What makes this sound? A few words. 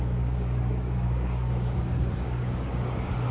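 traffic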